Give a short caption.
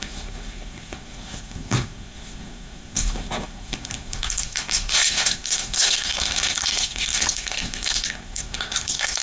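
Foil wrapper of a hockey card pack being torn open and crinkled by hand.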